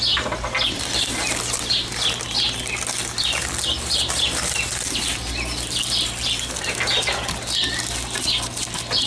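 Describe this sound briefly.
Small birds chirping.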